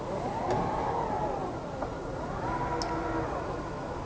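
Tesla Model X falcon-wing rear door powering open: its electric drive whines in two rising-and-falling sweeps, one after the other, with a few light clicks.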